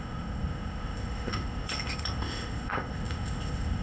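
A small metal lip-balm tin being handled and its lid closed: a few sharp metallic clicks and clinks, the loudest about three seconds in, over a steady low hum.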